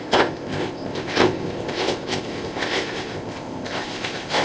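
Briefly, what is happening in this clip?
Plastic courier mailer being slit with a box cutter and torn open, the plastic crinkling and rustling in irregular scrapes as it is handled.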